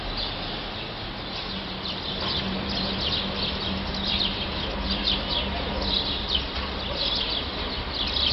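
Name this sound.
birds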